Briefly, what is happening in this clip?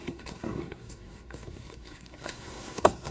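Irregular handling noises: rustling and crinkling with scattered clicks and knocks.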